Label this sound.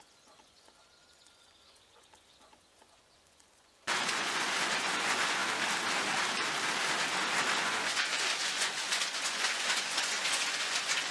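rain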